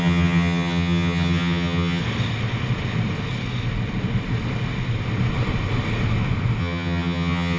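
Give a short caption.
Steady rush of airflow buffeting a wing-mounted camera on a hang glider in unpowered gliding flight.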